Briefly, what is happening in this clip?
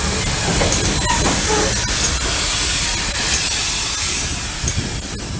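Steam locomotive hissing steam over a steady low rumble, with a few faint clicks.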